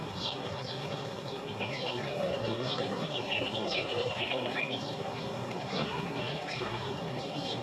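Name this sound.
birds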